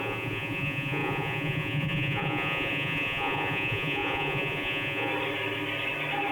Sabaldauskai, Lithuania, an empty tank
big empty metallic tank found in the meadow...the metal catches distant dog's bark